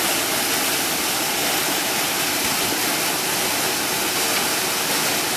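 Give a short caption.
PET bottle crushing and washing line running: steady loud machine noise mixed with rushing water.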